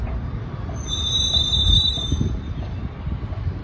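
Low wind rumble on the microphone throughout, with a high, steady squeal of several pitches at once lasting about a second and a half, starting about a second in.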